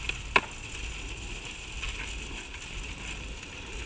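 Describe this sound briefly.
Skateboard on asphalt: a faint rolling rumble under a steady hiss.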